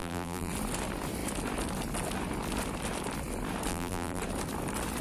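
Steady wind buffeting the microphone, with a heavy low rumble, as on a fast mountain-bike ride.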